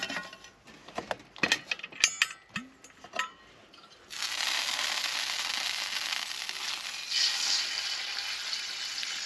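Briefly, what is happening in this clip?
Food sizzling in a hot pan.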